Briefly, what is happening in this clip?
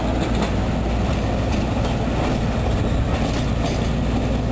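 Brill streetcar with its towed generator trailer pulling away along the track. There is a steady low rumble and hum, with clicks of the wheels over the rail joints.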